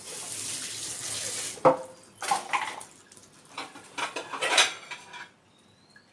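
Kitchen utensils clinking and knocking against dishes and a clay mortar, after a rushing hiss that lasts nearly two seconds near the start.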